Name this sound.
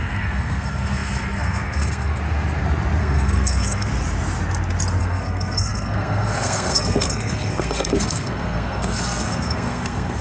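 diesel engine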